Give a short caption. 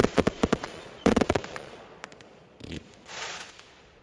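A fireworks finale going off: rapid, dense volleys of sharp bangs and crackling reports, one after another.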